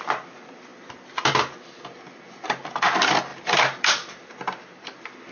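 Sharp plastic clicks and knocks from handling the ThinkPad T520 laptop's case and a screwdriver: one click early, another about one and a half seconds in, then a quick run of clicks and knocks bunched in the middle.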